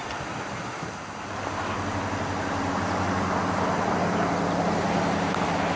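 A low, steady engine drone, like a motor vehicle nearby, builds up and holds. Near the end comes a single sharp crack of a cricket bat striking the ball.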